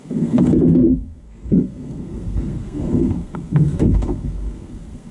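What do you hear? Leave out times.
Irregular thumps and knocks inside a small fishing boat.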